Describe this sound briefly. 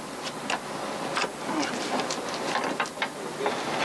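Heavy steel lashing chains clinking and clanking irregularly, with sharp metal knocks, as they are handled and tightened to fasten a load down.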